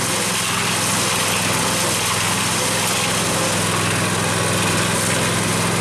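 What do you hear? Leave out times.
Small single-cylinder Harbor Freight gasoline engine running steadily, driving a cement mixer's turning drum.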